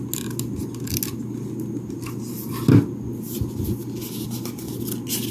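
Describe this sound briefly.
Lego bricks being handled and pressed together: scattered small plastic clicks and scratchy rustling.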